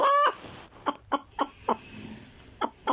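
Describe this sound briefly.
Naked-neck hen cackling.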